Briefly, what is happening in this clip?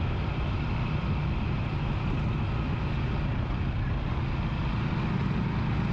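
Rusi 250 motorbike engine running steadily while riding, under a continuous rushing road noise.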